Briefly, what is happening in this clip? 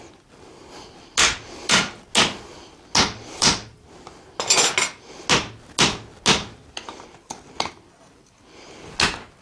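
Hand hammer striking red-hot steel on an anvil.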